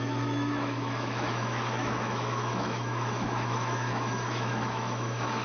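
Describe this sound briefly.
An electric blower motor running steadily, a continuous rushing air noise over a low hum.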